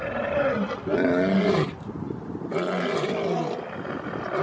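Two male lions roaring: a run of low calls one after another, each about a second long or less, with short breaks between them.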